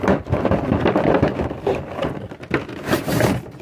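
Cardboard-and-plastic window box of an action figure being handled and opened: rustling, crinkling packaging with irregular clicks and taps, busiest a little after three seconds in.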